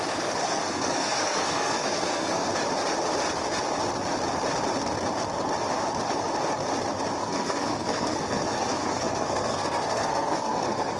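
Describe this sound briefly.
Freefall airstream rushing over a skydiver's helmet camera microphone: a loud, steady wind roar.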